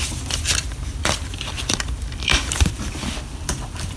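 A Blu-ray disc being pried off the plastic hub of a steelbook case: faint scraping and small clicks, with one loud click about two and a half seconds in.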